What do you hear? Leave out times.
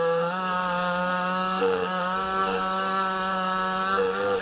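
Demon CS 58T 55 cc two-stroke chainsaw, still being run in, cutting at full throttle into a fresh alder trunk, its pitch wavering and sagging as the chain bites.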